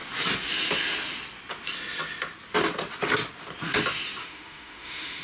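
A few light clicks and taps of hands handling small parts while fitting a replacement sensor and its screw onto a scooter's throttle body: one click under half a second in, then a cluster of taps around the middle.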